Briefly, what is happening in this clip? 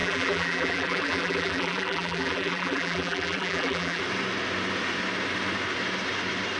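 Rice combine harvester running steadily, a constant engine hum with a faint even pulse over a wash of machine noise, growing slowly fainter as it moves away.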